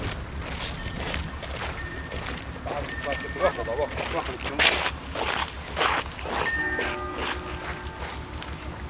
monheim, rheindeich, sonntagsspaziergänger
konversationen flanierender sonntagsspaziergänger
project: :resonanzen - neanderland soundmap nrw: social ambiences/ listen to the people - in & outdoor nearfield recordings
18 April 2008, 13:36